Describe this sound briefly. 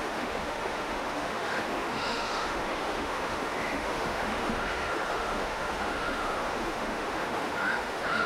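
Wild birds calling.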